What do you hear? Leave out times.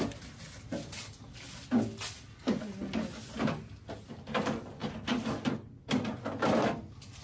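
Irregular rustling and light knocks of cloth and paper being handled as a bib is fitted around a seated patient's neck.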